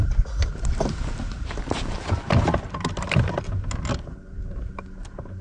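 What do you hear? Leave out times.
Footsteps and knocks on the deck of a fibreglass bass boat, with gear rattling, as someone moves about the bow.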